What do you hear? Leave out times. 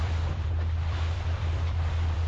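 Wind buffeting the microphone over the rush of water aboard a small fishing boat at sea.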